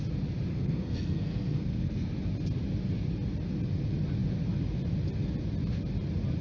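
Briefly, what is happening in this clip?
Jet airliner cabin noise on final approach with flaps extended: a steady low rumble of the engines and the rushing air.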